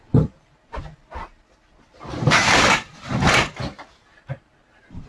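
Curtains being drawn shut: a knock, a few light clicks, then two long swishes of the curtains sliding across about a second apart.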